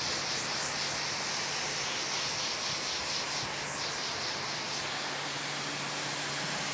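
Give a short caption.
Pressure washer spraying water into an open car engine bay to rinse off foam: a steady hiss of spray with a steady low hum underneath.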